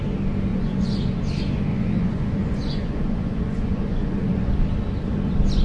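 A bird repeating short, high chirps that slide down in pitch, at uneven intervals, over a steady low hum.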